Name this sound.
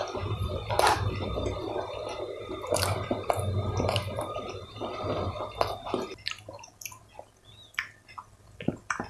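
chewing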